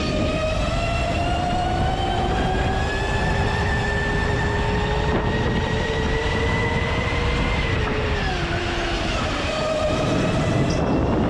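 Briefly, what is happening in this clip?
Go-kart motor heard from the driver's seat under a steady rush of wind and tyre noise.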